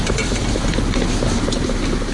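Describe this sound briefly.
Shetland pony cart moving along a tarmac road: a steady low rumble of the wheels and wind on the microphone, with scattered clicks and clops from the pony's hooves and the harness and cart.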